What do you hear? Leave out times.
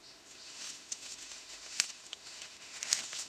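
Hands rustling through dry leaf litter while picking up fallen rhododendron blossoms.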